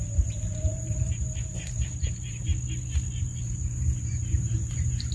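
Outdoor field ambience: a steady high insect drone with a low rumble of wind on the microphone.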